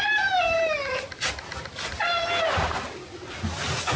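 Domestic cat meowing twice, greeting its returning owner: a long call that rises and falls, then a shorter one about two seconds in.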